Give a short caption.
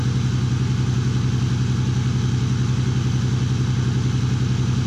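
A 5th-generation Ram 2500's 6.7 L Cummins inline-six turbodiesel idles steadily. It has a loud, deep exhaust note that no longer sounds stock; the owner thinks the exhaust has come apart or fallen off.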